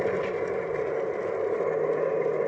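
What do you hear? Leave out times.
5-inch gauge model of a Class 47 diesel locomotive making a steady engine-like drone, even and unbroken with a little low pitch wander.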